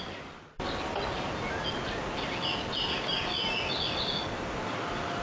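Blue tit chirping: a quick run of short, high notes in the middle, over a steady outdoor hiss. The sound drops out briefly before 1 s and there is a single click just after.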